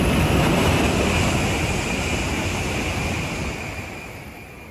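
N700S Kamome shinkansen running through the station at speed on the through track without stopping: a loud rush of wheel and air noise with a high hiss, peaking in the first second and then fading away.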